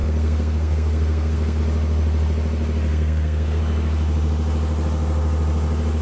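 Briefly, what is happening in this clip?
Fishing boat's engine running steadily under way, a deep, even drone that doesn't change speed.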